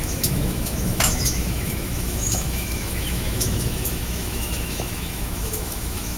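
Low rumble of distant thunder, slowly fading, with birds chirping and a few sharp clicks over it.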